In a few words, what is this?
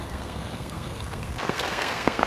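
water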